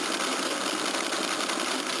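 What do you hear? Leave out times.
Friden SW10 electro-mechanical calculator running an automatic division: its electric motor drives the gearing and register wheels in a steady, rapid mechanical clatter.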